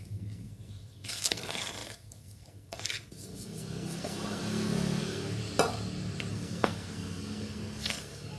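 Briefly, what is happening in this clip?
A spatula scraping and folding thick chocolate brownie batter against the sides of a plastic mixing bowl, in irregular strokes.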